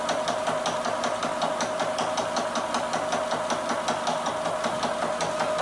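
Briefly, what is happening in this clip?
Electric sewing machine running steadily, stitching fabric: a quick, even run of needle strokes over a steady motor hum.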